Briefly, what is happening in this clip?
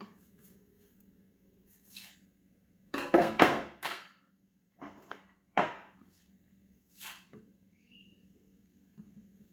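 Irregular knocks and clatter of PVC pipes and hand tools being handled and set down on a wooden workbench.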